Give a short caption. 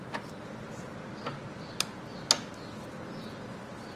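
Screwdriver clicking and tapping against the screws and wire terminals of a motorcycle magneto stator plate.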